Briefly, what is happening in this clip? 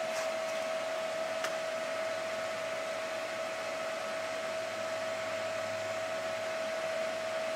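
Small engine running at a steady speed: an even whine on one constant tone over a hiss, with no change in speed.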